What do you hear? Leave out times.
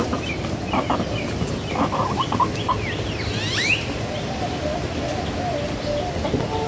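Hens clucking while feeding.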